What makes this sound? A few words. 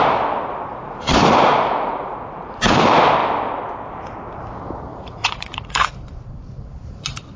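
pistol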